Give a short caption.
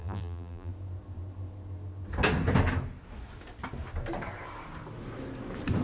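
KONE hydraulic elevator.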